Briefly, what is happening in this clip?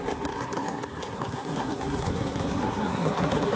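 Ride-on scale train passing on small-gauge track: the locomotive and a long string of miniature freight cars roll by, their wheels rumbling and clattering on the rails.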